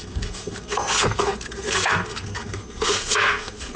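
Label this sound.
knife chopping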